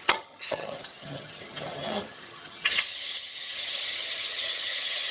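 A few light knocks, then about three seconds in a kitchen faucet comes on and a steady stream of water runs into a stainless steel pot, filling it.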